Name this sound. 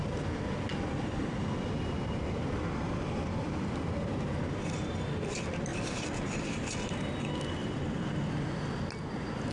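steel bowl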